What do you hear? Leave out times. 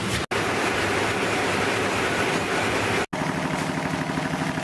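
Sheet-fed offset printing press running at production speed: a steady loud machine noise with a fast, even mechanical rhythm as sheets feed into the delivery stack.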